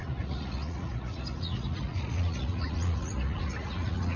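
A flock of small birds chirping, many short overlapping calls, over a steady low background hum.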